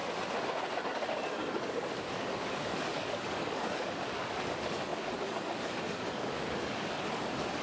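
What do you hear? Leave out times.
CN freight train's cars rolling past close by, a steady, unbroken noise of steel wheels running on the rails.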